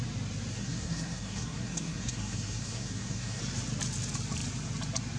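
A steady low rumble with a few faint clicks. Near the end a brief high-pitched chirping call comes in.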